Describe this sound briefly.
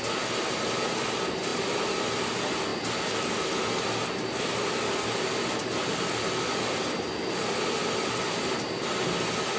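Wide-format inkjet printer printing: a steady mechanical whirring as the print head carriage sweeps back and forth.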